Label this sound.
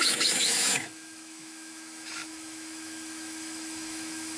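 RC car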